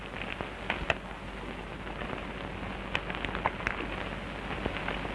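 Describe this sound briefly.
Steady hiss with irregular, scattered clicks and crackles, the background noise of an old film soundtrack.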